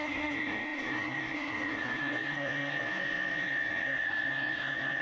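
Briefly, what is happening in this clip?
Electric motor and propeller of a HobbyKing Sky Eye FPV plane, heard from its onboard camera: a steady whine at cruise throttle.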